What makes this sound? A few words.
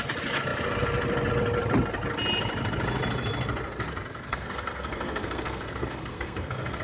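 pickup truck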